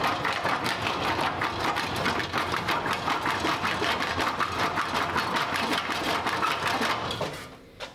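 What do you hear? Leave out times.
Rusty steel 1935 Ford dash panel being rolled back and forth through a handheld cast English wheel with a brass upper wheel and a steel lower wheel, planishing out highs and lows: a loud, continuous rapid rattle of metal.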